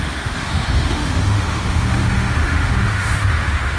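Low, steady engine drone of a vehicle, swelling a little in the middle.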